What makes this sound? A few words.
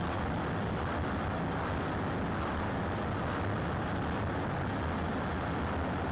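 monster truck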